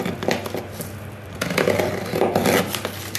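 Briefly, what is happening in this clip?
Clear plastic wrapping and bubble wrap crinkling and tearing as they are pulled and cut off a cardboard-boxed package, in irregular rustling spells full of small crackles.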